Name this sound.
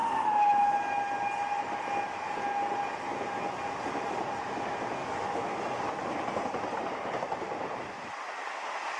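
train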